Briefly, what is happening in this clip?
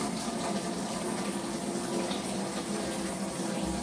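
Kitchen tap running steadily into a stainless steel sink whose drain is shut by a newly fitted valve, so the basin fills.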